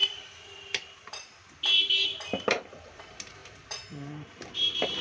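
Pliers gripping and turning the nut on a volume-control potentiometer's threaded bushing: three short, high metal squeaks with sharp clicks between them. The nut is breaking.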